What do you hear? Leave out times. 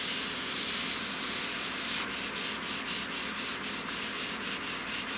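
A hand rubbing across the glass of a computer monitor gives a steady dry hiss.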